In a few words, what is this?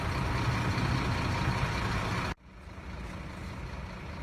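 fire engine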